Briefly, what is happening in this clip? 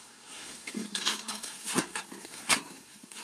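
A small sheet-metal camping stove and its metal chimney pipe being handled: irregular clanks, knocks and scrapes of thin metal.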